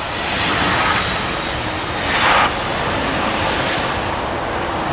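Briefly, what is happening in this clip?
Passenger airliner's engines running loud and steady: a wide rush of noise with faint steady whining tones on top.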